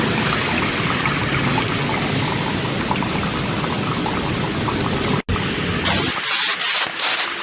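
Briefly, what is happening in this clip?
Clear satin lacquer hissing from an aerosol can onto a cast-iron sewing-machine treadle base: one long steady spray.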